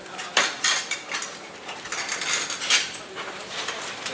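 Metal clinks and rattles of a party tent's frame as its white plastic cover is worked over it, several sharp knocks with the cover rustling between them.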